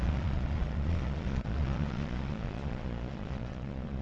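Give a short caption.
Sailboat's inboard engine running steadily under way, a low even hum, with wind buffeting the microphone and water rushing past the hull.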